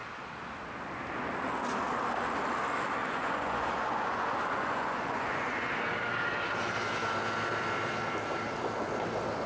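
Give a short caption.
Hiroshima Electric Railway streetcar passing on street track, its wheels clattering over the rail joints in quick clicks.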